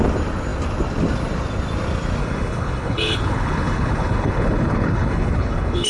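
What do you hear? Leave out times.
Motorcycle riding through congested city traffic.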